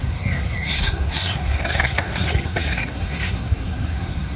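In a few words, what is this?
chicken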